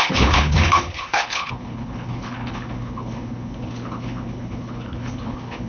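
Ice rattling hard inside a stainless steel cocktail shaker as it is shaken, stopping after about a second and a half. Then a faint pour of the drink through the shaker top into a glass, with a few soft clinks over a low steady hum.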